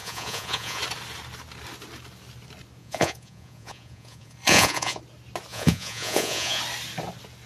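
Handling sounds on a wooden tabletop: a paper towel rustling and crumpling under gloved hands, then a few knocks against the wood, one much louder and sharper than the rest about halfway through. Paper rustles again near the end.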